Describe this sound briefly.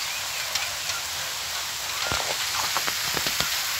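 Steady hiss of light rain, with a few faint bird chirps.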